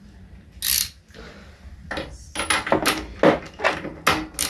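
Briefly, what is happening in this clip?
Metal hand tools clicking and scraping as a spark plug is fitted and tightened into the Piaggio Quartz scooter's engine.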